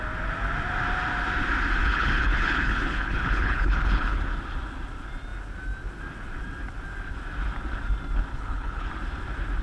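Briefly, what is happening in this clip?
Wind rushing over the microphone of a paraglider's harness-mounted camera in flight.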